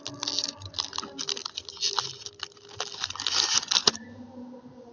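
A foil Glico Pretz snack packet crinkling and tearing as it is opened: a quick run of crackles and rustles that stops about four seconds in.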